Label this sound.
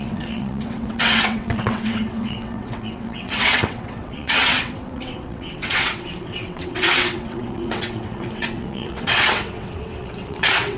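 concrete rubble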